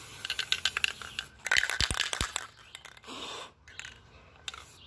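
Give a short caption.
Aerosol spray paint can hissing in short sprays.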